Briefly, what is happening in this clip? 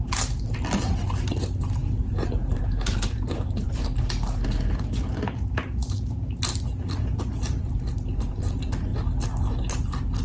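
Close-miked chewing and crunching of a hard corn taco shell and its filling, with irregular crisp crunches.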